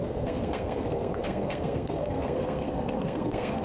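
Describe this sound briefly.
Narrow-gauge railway wagons rolling along the track: a steady rumble from the wheels with scattered clicks and clanks from the rail joints and the chain couplings.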